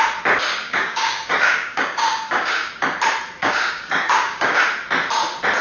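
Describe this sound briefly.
Table tennis rally.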